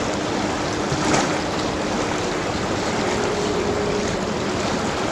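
Swift river current rushing steadily over a riffle, with a brief knock about a second in.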